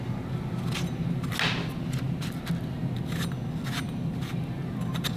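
Kitchen knife scoring a crosshatch into roasting eggplant halves on a metal sheet pan: a run of light, short cutting clicks over a steady low hum, with one sharp, louder click about a second in.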